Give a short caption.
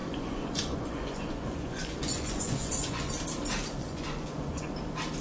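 Metal forks clinking and scraping against dinner plates, coming in several short clusters of rapid clicks.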